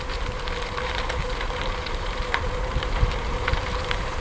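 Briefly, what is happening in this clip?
Gravel bike tyres rolling over a dirt and gravel road, a steady low rumble with scattered small crunching ticks from the stones.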